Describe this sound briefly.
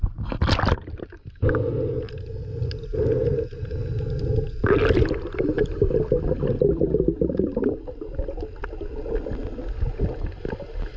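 Water gurgling and sloshing around the camera as a snorkeler swims at the surface and under it, with a steady low rumble and many sharp splash-like knocks.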